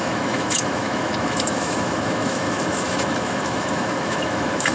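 Steady low hum of a car cabin, with a few faint clicks from someone chewing a sandwich.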